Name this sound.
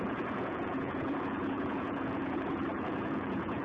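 sewing machine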